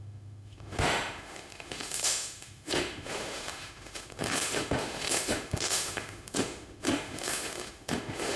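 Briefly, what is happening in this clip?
Hands squeezing, stretching and folding glossy slime mixed with small foam beads: sticky, wet clicks, pops and crackles in irregular bursts.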